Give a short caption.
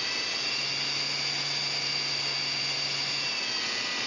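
Milwaukee magnetic drill press motor running unloaded with a steady whine.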